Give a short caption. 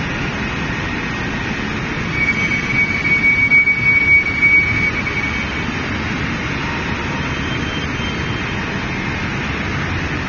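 Forklift running steadily with its hydraulics working as it turns a molten-aluminium transfer ladle, over steady factory machine noise.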